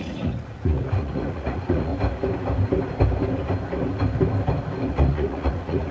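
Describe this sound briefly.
Miele W 435 front-loading washing machine taking in water, with foamy water in the drum: a sudden loud rush of water filling the machine.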